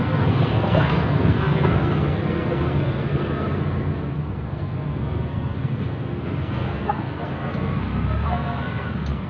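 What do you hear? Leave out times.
Steady background noise with a low hum, with faint voices in places.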